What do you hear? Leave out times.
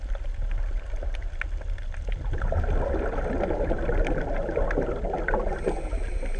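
Underwater ambience.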